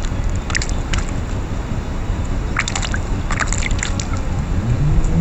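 Eurasian magpie dipping its bill in a shallow dish of water, washing its food: a few small wet clicks and splashes, one about half a second in and a quick cluster a little past the middle, over a steady low rumble.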